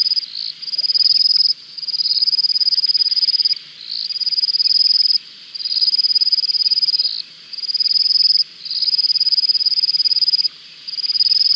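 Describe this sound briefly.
Night chorus of calling animals.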